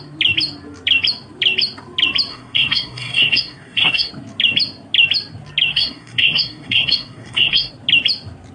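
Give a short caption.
A single prenjak klawu calling over and over.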